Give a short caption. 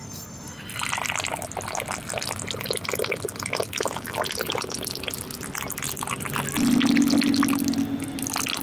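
Thin wet cement poured from a small watering can into miniature foundation trenches, splashing, dripping and spattering, with a few short pauses.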